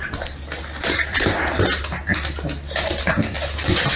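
A pug puppy tussling with and biting a small cushion on a wooden floor. Irregular quick clicks and scuffs come from its claws on the floor and from the fabric being dragged.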